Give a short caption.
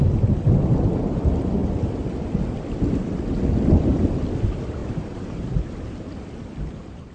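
Rain falling.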